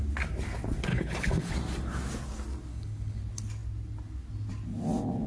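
Kittens scuffling against a cloth cover, with rustling and a few soft knocks in the first second and a half, over a steady low hum.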